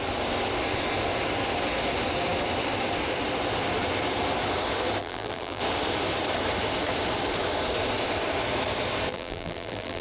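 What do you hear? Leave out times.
Car wash vacuum station running steadily: a constant rushing of air with a faint hum.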